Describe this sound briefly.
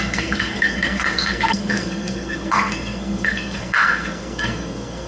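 Wire whisk beating a liquid egg-and-milk batter in a glass bowl: wet sloshing with quick irregular clicks of the wire tines against the glass.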